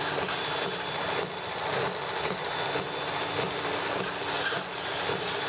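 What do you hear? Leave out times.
Dremel rotary tool running with its small bit worked inside a short brass pipe, deburring the bore and clearing out chips. It is a steady motor whine.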